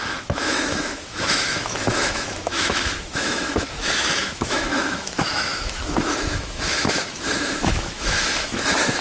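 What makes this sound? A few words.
footsteps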